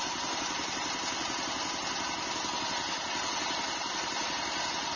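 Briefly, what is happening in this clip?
Single-cylinder stationary diesel engine of a portable sawmill running steadily, driving the circular saw blade.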